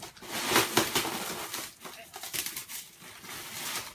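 Plastic wrap and paper packaging crinkling and rustling as it is pulled off a mirror, in irregular crackles with a few sharper bursts.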